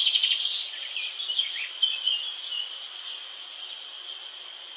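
Small birds chirping in quick, overlapping calls that thin out into a steadier high trill, fading gradually.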